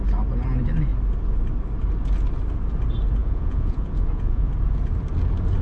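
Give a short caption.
Steady low rumble of a car's engine and tyres while driving through city streets, heard from inside the cabin.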